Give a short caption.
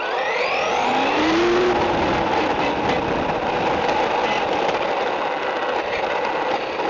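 Onboard sound of a radio-controlled buggy running fast on an asphalt road.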